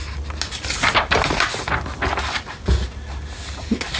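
Handling noise: irregular rustling of a sleeve and paper as a notebook is moved about, with a soft knock about three seconds in, over a faint low hum.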